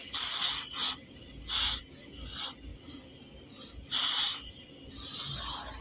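Hose-fed steam iron hissing as it releases repeated bursts of steam onto the cloth: about five bursts, the loudest near the start and about three and a half seconds in.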